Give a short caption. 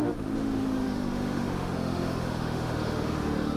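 Enduro motorcycle engine being ridden off-road, its pitch climbing and dropping again and again as the throttle is opened and closed.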